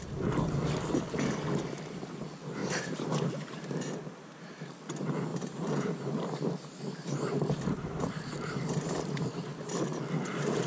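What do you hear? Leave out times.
Drift boat being rowed on a river: water swishing around the hull and oars, uneven, with scattered light knocks.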